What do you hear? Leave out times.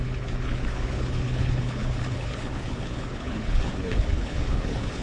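Distant wildebeest herd splashing across a river, a steady rushing noise, with wind buffeting the microphone.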